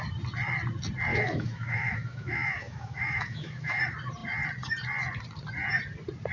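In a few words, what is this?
bird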